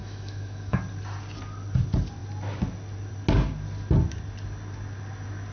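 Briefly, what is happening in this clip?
Stainless steel bowl and pastry brush handled on a table: a handful of short knocks and clunks.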